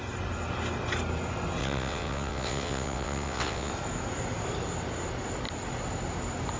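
Steady low outdoor background rumble with a faint, steady high-pitched whine and a few light clicks near the end.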